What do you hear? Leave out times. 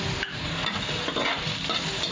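Chopped onion and garlic sizzling in hot oil in an aluminium wok, with a metal ladle scraping and clinking against the pan as it is stirred.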